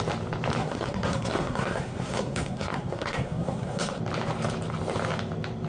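Plastic zip-lock bag crinkling and crackling irregularly as it is handled and sealed shut.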